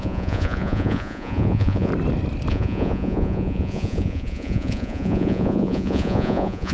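Wind buffeting the microphone of a camera on a moving bicycle, a loud rumbling rush, with scattered knocks and rattles from the ride.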